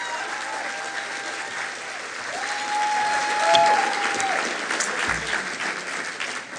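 Audience applauding, swelling to its loudest about halfway through and easing off toward the end.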